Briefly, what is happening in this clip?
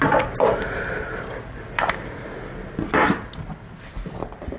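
Hands packing a 3D pen and its accessories into a cardboard box on a table: a series of irregular light knocks, taps and rustles.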